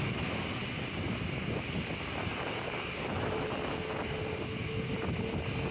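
Jet engines of a Philippine Airlines Airbus wide-body airliner at takeoff power during its takeoff roll: a loud, steady rumbling noise, joined by a steady tone about three and a half seconds in.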